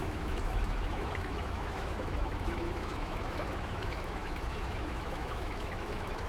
Soundscapes > Nature
A recording of water from a small stream passing through a trash screen.